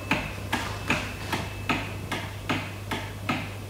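Antique New Haven Jerome steeple mantel clock's pendulum movement ticking softly and evenly, about two and a half ticks a second.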